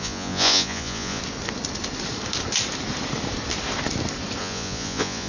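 Hands and a tool working in snow: a short scraping crunch about half a second in, then scattered small clicks and crackles over a steady hiss.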